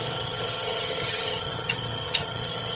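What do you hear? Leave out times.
Small wood lathe running with a steady motor hum while a hand-held turning tool cuts across the face of a spinning horn disc, flattening it, with a scraping hiss that swells and fades.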